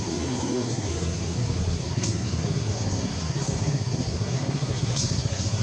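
Steady low engine rumble, like a motor vehicle running nearby, with two brief sharp high-pitched clicks about three seconds apart.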